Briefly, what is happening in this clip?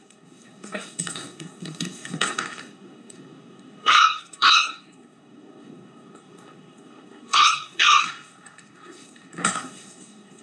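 Toy Australian Shepherd puppy barking.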